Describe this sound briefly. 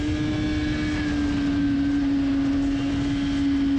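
A racing motorcycle engine running hard.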